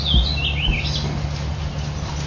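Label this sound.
bird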